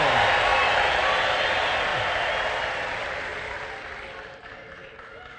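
A large congregation applauding and cheering, with a few shouted voices at the start. The noise fades over the last few seconds, then cuts off abruptly just before the end.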